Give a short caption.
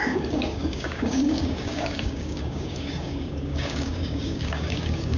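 Soft, wet squelching of a hand kneading raw chicken pieces in a thick kebab marinade in a glass bowl.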